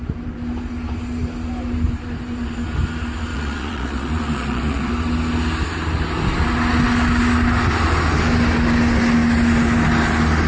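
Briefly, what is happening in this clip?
CrossCountry Class 170 Turbostar diesel multiple unit running past, its underfloor diesel engines giving a steady hum over a low rumble of wheels on rail.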